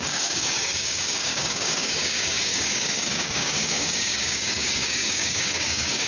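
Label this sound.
spray gun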